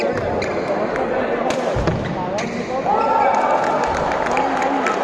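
Badminton rally: several sharp racket hits on the shuttlecock, with spectators' voices and shouts in the hall and a louder shout or cheer about three seconds in.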